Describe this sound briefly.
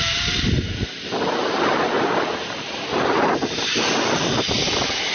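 Zipline trolley pulleys running along the steel cable, with a whine that climbs in pitch as the rider picks up speed.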